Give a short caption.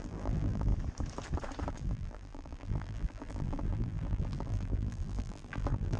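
Mountain bike riding down a rough dirt and stony forest trail: a continuous rattle and knocking of the bike over the bumps, with tyres on loose ground and wind buffeting the microphone.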